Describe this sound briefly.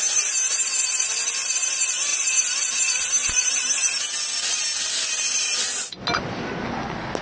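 Angle grinder with a cut-off disc running and cutting through the metal rear bracket of an electric scooter's deck, a loud, steady, high-pitched whine.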